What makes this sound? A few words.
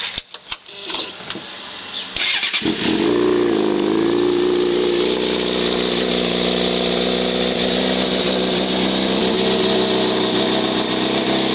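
motorcycle engine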